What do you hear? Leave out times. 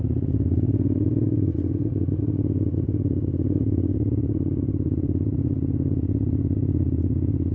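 Cagiva Raptor's V-twin engine running at low road speed.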